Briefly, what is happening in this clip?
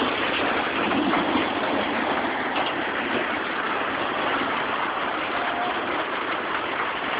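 Steady rushing noise of tsunami floodwater surging through a town, carrying debris and wrecked buildings along, unbroken throughout.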